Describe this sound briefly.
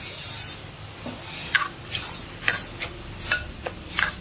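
Pounding in a clay som tam mortar.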